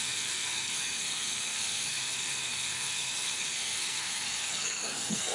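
Oxy-hydrogen gas welding torch flame hissing steadily while it melts a bead into a fluxed magnesium sheet; the hiss eases about four and a half seconds in.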